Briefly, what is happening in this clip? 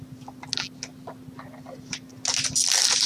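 Crinkling and tearing of a trading-card pack's wrapper being handled and opened by hand, in two spells of rustling.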